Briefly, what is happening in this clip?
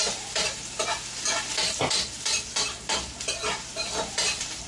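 Chopped onion frying in hot oil in a metal pot, stirred with a metal spoon.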